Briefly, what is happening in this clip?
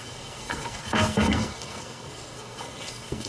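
Stiff wire being threaded through holes in the rim of a plastic bucket, with handling noise from the wire and the bucket.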